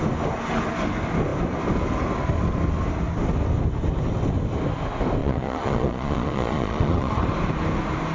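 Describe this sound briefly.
KTM Duke 200's single-cylinder engine running steadily at a cruise of about 40–47 km/h, mixed with wind rushing over the bike-mounted microphone.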